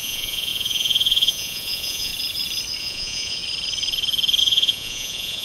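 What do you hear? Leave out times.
Crickets calling at night.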